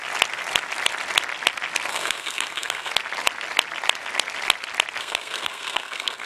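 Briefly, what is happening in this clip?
Theatre audience applauding.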